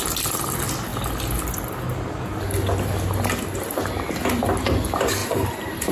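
Water poured into a steel pressure cooker of chicken masala gravy, then a wooden spatula stirring it, with small knocks against the pot from about halfway on.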